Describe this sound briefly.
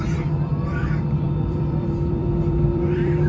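Airliner cabin hum inside an Airbus A320-216 on the ground.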